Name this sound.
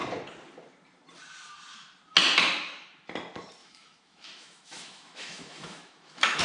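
hammering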